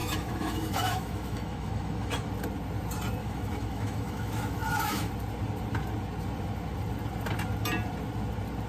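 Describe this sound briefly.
A metal spatula scraping and tapping now and then in a cast-iron frying pan as a chapati is turned, a dozen or so short clicks, over a steady low hum.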